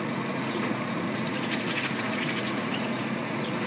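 Tap water running into a bathroom sink, with splashing as a garment is scrubbed by hand under it.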